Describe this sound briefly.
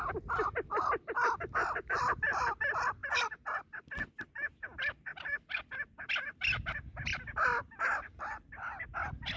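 Chukar partridges calling.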